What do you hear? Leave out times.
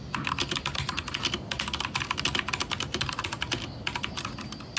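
Fast typing on an RKG68 (RK68) 65% mechanical keyboard with stock RK brown tactile switches, the keys bottoming out: a quick, uneven clatter of keystrokes with a few brief pauses.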